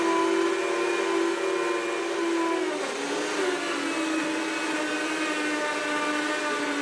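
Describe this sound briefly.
Two high-powered blenders, a Blendtec Total Blender and a Vitamix 5200-type, running at once on a green smoothie with ice cubes, crazy loud.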